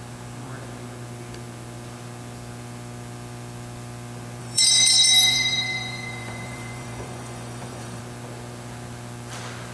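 A small bell rung once about four and a half seconds in, its bright, high ringing fading away over about a second and a half, signalling the start of Mass. A steady electrical hum runs underneath.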